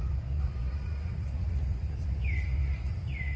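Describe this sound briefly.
Four short, high chirps that fall in pitch, in two pairs.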